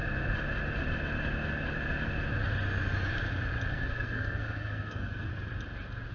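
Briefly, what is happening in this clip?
Quad bike engine running steadily while riding along a road, with wind rush on the handlebar-mounted camera.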